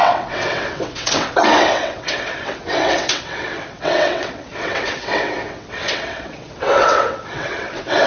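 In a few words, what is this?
breathing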